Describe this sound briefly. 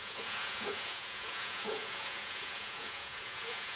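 Beef, peppers and onions sizzling in a hot wok with sauce, with a steady hiss, while a metal ladle stirs them, scraping and knocking against the wok a handful of times.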